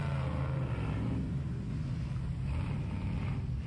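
Off-road vehicle engine running with a steady low hum that fades after about a second and a half, leaving a rougher engine and outdoor noise.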